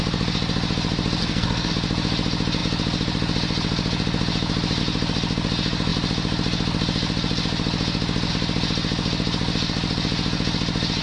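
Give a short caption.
Stationary engine running steadily, belt-driving a homemade table circular saw whose blade spins free with no wood in the cut.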